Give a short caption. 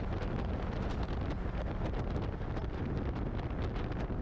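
Turbocharged Mazda Miata's 1.8-litre four-cylinder on track, its note climbing under acceleration and dropping several times, heard from the open cockpit under heavy wind rush across the microphone.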